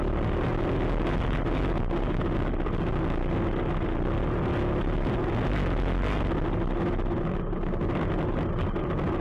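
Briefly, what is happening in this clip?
Trail dirt bike engine running steadily at low revs, very loud and close to the bike-mounted camera.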